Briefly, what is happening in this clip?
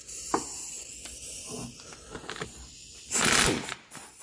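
Pneumatic air ratchet running bolts out of a transmission front plate, with air hiss.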